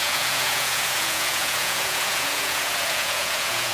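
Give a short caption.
Small waterfall cascading over mossy rocks into a mountain stream: a loud, steady rush of falling and splashing water.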